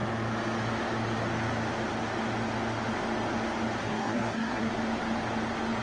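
High-expansion foam generators of a hangar fire-suppression system discharging foam from the ceiling: a steady rushing noise with an even low hum underneath.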